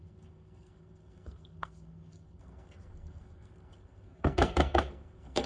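Spatula mixing cooked rice into a wet egg mixture in a glass bowl, with faint soft squishing. About four and a half seconds in comes a quick run of loud knocks and clatter, then one more knock a second later, as the spatula is knocked against the bowl and put down.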